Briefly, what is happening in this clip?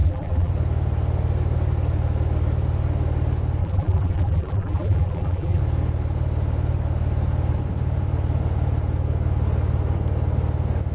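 Small fishing boat's engine running steadily under way: a loud, low, continuous drone.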